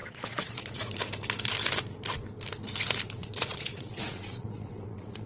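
Trading cards being handled and flipped through, sliding against one another with a papery rustle; louder swishes come about one and a half and two and a half seconds in.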